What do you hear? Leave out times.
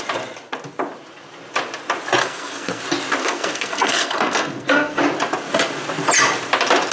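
Lumps of charcoal crunching and cracking as the steel blade of a homemade charcoal grinder cuts them, with broken pieces rattling over a steel plate bed.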